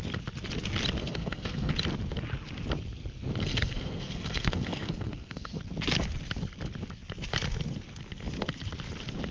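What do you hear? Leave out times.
Mountain bike descending a dirt downhill trail at speed: heavy wind rush on the camera microphone over the rumble of tyres on dirt, with frequent sharp clatters from the bike over bumps and jumps.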